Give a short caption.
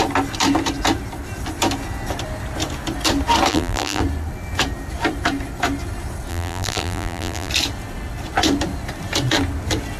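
Irregular clicks and knocks of a printer's plastic tractor feed unit against its metal frame as it is handled and worked into its slot.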